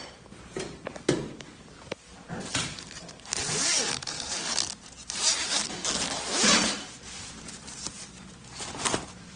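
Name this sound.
zipper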